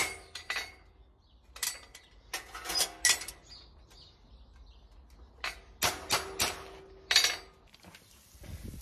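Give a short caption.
Steel horseshoe being hammered on an anvil: several quick runs of hammer blows, each ringing.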